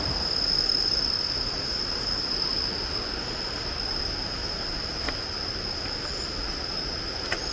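An insect's steady, high-pitched, unbroken trill over a low, even background hiss, with two faint clicks late on.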